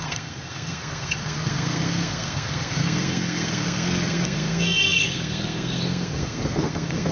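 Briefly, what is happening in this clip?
Small motorcycle engine running while it is ridden along a street, its pitch rising and falling with the throttle, over wind and road noise.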